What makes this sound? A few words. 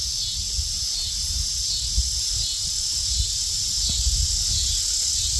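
insects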